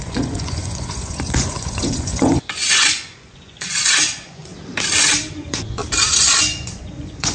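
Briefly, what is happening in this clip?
Eggplant slices frying in hot oil in a cast-iron pan: a steady sizzle, with sharp clicks as slices and utensils touch the pan.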